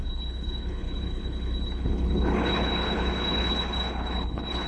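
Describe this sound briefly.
The M932A2 truck's Cummins six-cylinder turbo diesel running at idle, a steady low rumble under a thin, steady high whine.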